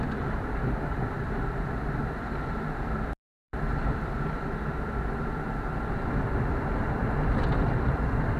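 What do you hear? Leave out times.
A car driving at steady speed, heard from a camera in the car: a constant low rumble of tyres and engine with a faint steady whine, and a few short thumps.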